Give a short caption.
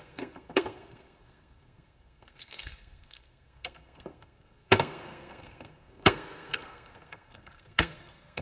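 A screwdriver prying the side vent trim off a Toyota MR2's quarter panel, its plastic retaining clips popping: an irregular run of sharp clicks and knocks, a few of them loud snaps.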